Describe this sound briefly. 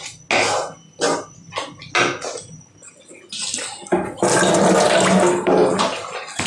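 Wooden spatula stirring thick, wet paneer bhurji masala in a non-stick kadai: a run of separate squelching scrapes.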